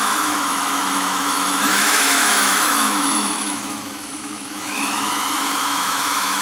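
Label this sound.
electric drill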